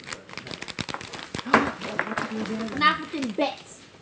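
Plastic lollipop wrappers crinkling as they are unwrapped: a rapid, irregular run of small crackles, with a few words spoken near the end.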